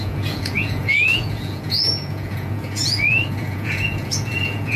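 Caged songbirds calling: short rising whistled notes, about one a second, over a low steady hum.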